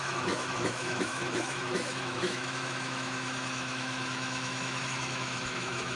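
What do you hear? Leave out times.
Oster countertop blender motor running steadily, puréeing a thick ancho chile salsa.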